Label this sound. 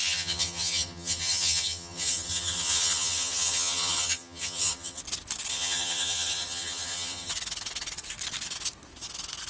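rubbing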